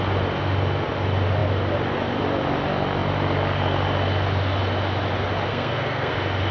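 Tupolev Tu-95MS's Kuznetsov NK-12 turboprops with contra-rotating propellers running as the bomber taxis, a loud, deep, steady drone with a faint thin high whine above it.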